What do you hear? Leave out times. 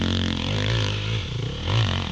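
Dirt bike engines revving hard in bursts, the pitch rising and falling over and over, as the bikes labour through a deep mud hole.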